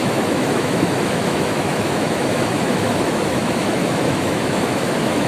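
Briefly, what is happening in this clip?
River rapids, white water rushing steadily over large boulders.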